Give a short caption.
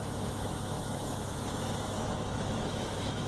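Wood lathe running, with a hand-held chisel cutting into the spinning wooden sofa leg: a steady mix of machine hum and wood being scraped.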